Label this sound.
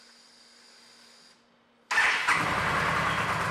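motorcycle engine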